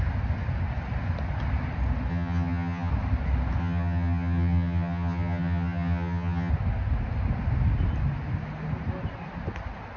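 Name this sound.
outdoor ambience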